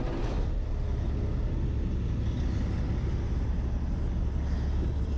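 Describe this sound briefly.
Cummins diesel engine of a semi truck running steadily after a fuel pump replacement, heard from inside the cab.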